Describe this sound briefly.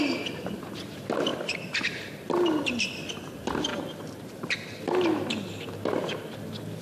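Tennis rally on a hard court.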